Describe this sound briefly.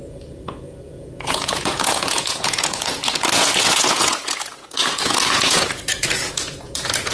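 Foil-lined plastic snack pack crinkling as it is handled and opened, in irregular bursts with quieter pauses between them.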